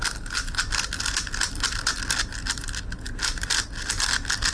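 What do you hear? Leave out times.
Plastic megaminx puzzle being turned fast.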